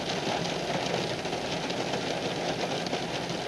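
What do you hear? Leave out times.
Steady rain falling on an umbrella: a dense, even patter of drops that keeps up without a break.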